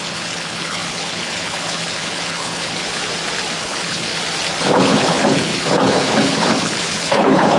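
Steady hiss of a swimming-pool hall. About four and a half seconds in come a few sharp knocks, and near the end a sudden loud burst of splash and applause as a synchronized springboard dive is completed.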